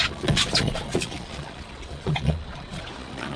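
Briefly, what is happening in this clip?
Sea water splashing and slapping against a small fishing boat's hull, with irregular knocks and clatter on board.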